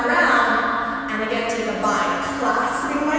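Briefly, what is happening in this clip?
Only speech: a woman talking steadily.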